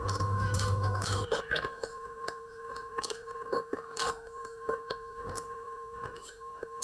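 Mouth-eating sounds of chewing, with fingers mixing rice on a steel plate: many small scattered clicks and taps. A faint steady hum runs underneath.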